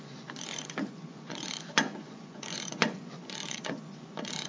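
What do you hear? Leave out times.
Socket ratchet wrench clicking on its back-strokes as the bolts of a new adjustable trailer hitch are worked.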